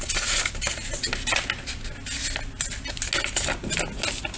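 Sheet of colour paper being handled and folded in half: rustling and crinkling, with one sharper crack about three seconds in.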